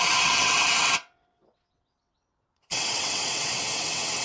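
Compressed-air blow gun hissing into the oil tank built into a motorcycle frame, blowing out brake cleaner and loose sandblasting grit to dry it. It comes in two bursts: one of about a second, then after a pause a second that starts near three seconds in and is still going at the end.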